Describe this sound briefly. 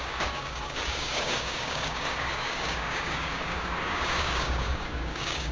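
Rustling and crinkling of a woven plastic flour sack as it is emptied and handled, in short crackly bursts over a steady low hum.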